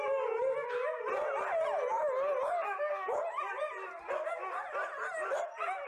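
Two huskies howling and yowling at each other, their voices overlapping and wavering up and down in pitch without a break.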